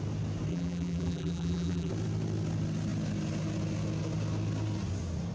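An engine running close by, a steady low hum under a broad hiss. The hum drops away about five seconds in.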